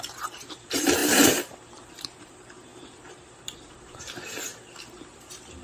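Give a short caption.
Slurping cold soy-milk noodle soup (kongguksu).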